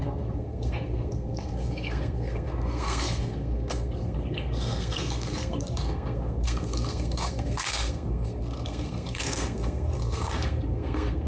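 Close chewing of a mouthful of burger with lettuce and onion, mixed with crisp crunches as ridged potato chips are bitten and chewed. The crunches come irregularly, the loudest about two-thirds of the way through.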